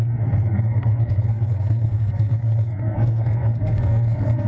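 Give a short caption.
Loud, steady rumble of a bicycle rolling over wet pavement, picked up through a handlebar-mounted GoPro Hero 2 as road vibration and wind noise.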